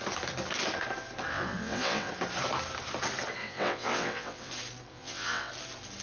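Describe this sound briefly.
Clear plastic wrapping crinkling and crackling as a gift is unwrapped by hand, in irregular sharp crackles with a few louder snaps.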